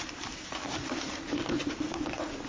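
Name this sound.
taps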